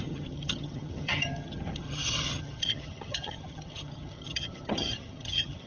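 Instant noodles slurped from a bowl, then chopsticks clicking and scraping against the bowl as the noodles are stirred, with a sharp clink about five seconds in.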